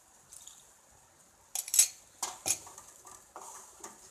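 Wooden spatula scraping and stirring a thick masala paste in a kadai: a few scrapes and knocks against the pan, the loudest about two seconds in, after a quiet start.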